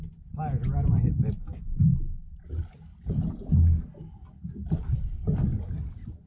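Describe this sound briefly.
Indistinct voices over an uneven low rumble, with scattered sharp knocks.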